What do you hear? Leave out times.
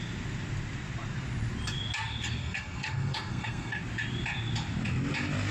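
Busy street traffic: the engines of passing cars, motorbikes and tuk-tuks running, with many sharp clicks and knocks and a few brief high-pitched squeals.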